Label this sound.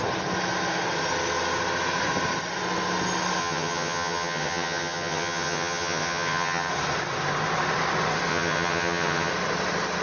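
excavator engine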